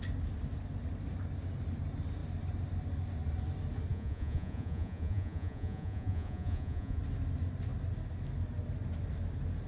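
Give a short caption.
Interior sound of a Scania L94UB diesel bus under way, heard from a rear seat.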